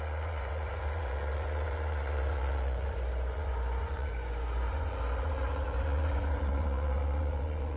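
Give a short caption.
Old Land Rover Series pickup's engine running as it drives slowly through snow toward the microphone, a steady low rumble growing louder as it comes closer, its note wavering a little with the throttle.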